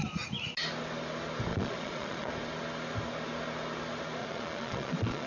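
A steady low hum with a few soft knocks. A short stretch of outdoor sound cuts off about half a second in.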